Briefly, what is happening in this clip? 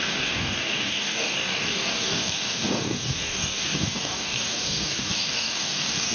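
GWR Modified Hall 4-6-0 steam locomotive No. 6990 venting steam with a steady, loud hiss.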